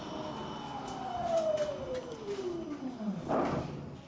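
Electric tram decelerating to a stop, the whine of its traction motors falling steadily in pitch as it brakes, over the running noise of the car. Near the end a short burst of noise as it comes to a halt.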